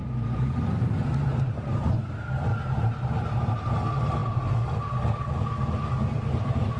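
Hennessey Venom GT's twin-turbo V8 idling close by: a steady, loud low rumble with a thin high whine running over it.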